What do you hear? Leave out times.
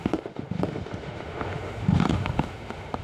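Fireworks going off: a string of sharp bangs and pops at irregular intervals.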